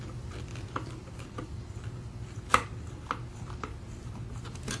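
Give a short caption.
A hand screwdriver working screws out of the bearing plate in an electric motor's metal end bell, giving faint scattered clicks and light metal taps.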